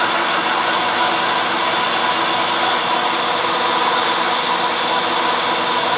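Milling machine driving an annular cutter down through a cast iron block: a steady machining noise of spindle motor and cutting, with a constant whine.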